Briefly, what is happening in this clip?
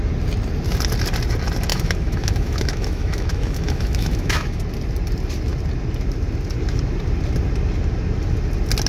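Scattered crunching and crinkling from eating caramel-coated popcorn and handling its snack bag.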